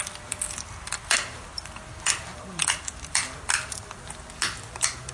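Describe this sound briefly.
Pressure flaking obsidian with a copper-tipped flaker.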